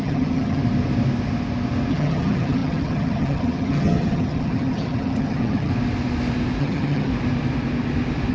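Storm wind rumbling against a building's glass entrance doors, a dense low noise with a steady hum through it and a brief gust about four seconds in.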